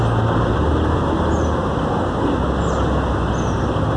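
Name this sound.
animal calls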